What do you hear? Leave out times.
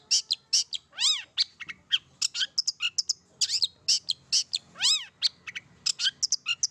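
Long-tailed shrike (cendet), Madura type, singing in long runs of rapid, high chattering and whistled notes and quick sweeps.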